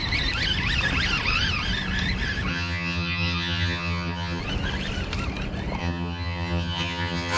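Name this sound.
fishing reel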